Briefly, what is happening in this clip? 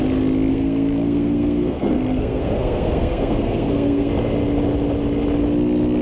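KTM 690 SMC R's single-cylinder engine through an aftermarket Wings exhaust under hard track riding: its note climbs in pitch several times as it accelerates and breaks off at the gear changes, over a constant rush of wind noise.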